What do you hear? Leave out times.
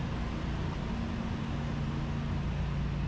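City street traffic: steady road noise and the low hum of vehicle engines.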